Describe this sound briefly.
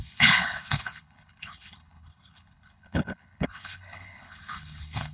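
Sheets of paper and cardstock being handled and slid across a cutting mat, giving dry rustling and scraping.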